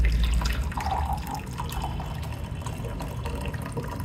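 Mutton broth trickling and dripping from a tilted pressure cooker pot into a small steel tumbler, faint.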